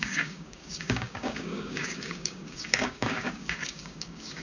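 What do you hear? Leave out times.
Metal knitting needles clicking and scraping against each other as stitches are worked, with yarn rubbing over them: faint, irregular small ticks.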